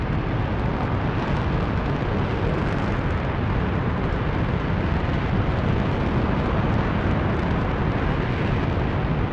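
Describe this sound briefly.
RS-25 liquid-hydrogen/liquid-oxygen rocket engine firing steadily in a ground hot-fire test: a loud, unbroken, even noise with a deep rumble underneath that holds at one level throughout.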